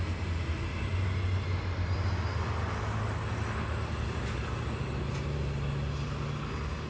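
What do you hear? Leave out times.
A large vehicle's low, steady hum.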